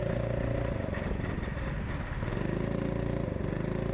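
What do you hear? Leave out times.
Go-kart engine at racing speed, recorded close up from the kart's roll bar: the engine note climbs on the straights and drops away briefly for the corners, several times over.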